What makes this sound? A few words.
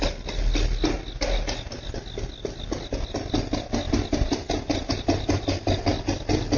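handling noise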